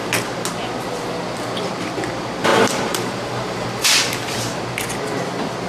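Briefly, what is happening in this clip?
Scattered clicks, taps and knocks of cake-decorating tools and containers being handled, over a steady low hum.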